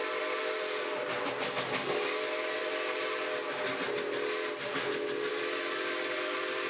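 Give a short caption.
Canadian National 7470, a 2-6-0 steam locomotive, approaching under steam, its exhaust chuffing rhythmically and growing steadily louder.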